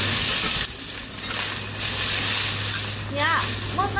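Hoes scraping and chopping through dry crop stalks and stubble, a crackling rustle in repeated strokes. Near the end a voice-like call cuts in.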